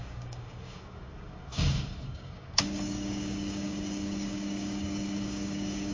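Proxxon mini lathe spinning a home-made slitting saw arbor for a runout test, with a steady motor whine. Before that, a faint low hum and a short rustle; a sharp click comes about two and a half seconds in, after which the whine holds steady.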